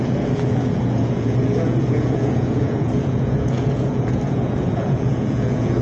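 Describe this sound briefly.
Steady low hum of a supermarket's refrigerated display cases and ventilation.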